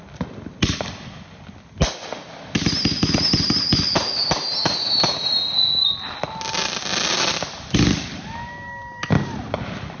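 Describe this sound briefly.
Winda 'Zero To Hero' 44-shot multi-effect firework cake firing.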